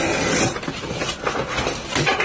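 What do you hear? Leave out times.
X-Acto craft knife cutting through foam board.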